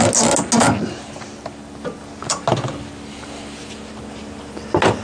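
Dinghy being lowered on stern davits: a quick run of loud clacks and knocks, then a steady low mechanical hum for about three and a half seconds that stops near the end, followed by one sharp knock.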